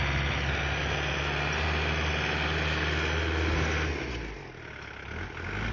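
Engine of a snow-moving machine running at a steady speed. It falls quieter about four seconds in and comes back up a second and a half later.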